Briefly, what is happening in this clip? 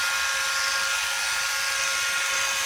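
Electric horse clippers running steadily with a constant buzzing whine as they cut through a pony's coat.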